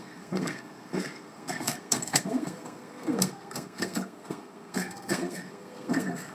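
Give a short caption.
CD/DVD duplicator's robotic disc-loading arm and drives at work: repeated sharp clicks and knocks, short whirring motor strokes and brief steady whines as discs are picked up and moved between spindles and drive trays.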